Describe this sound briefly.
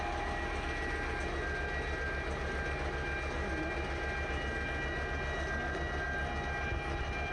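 Building fire alarm sounding continuously: a loud, steady high ringing with a fast, even rattle beneath it.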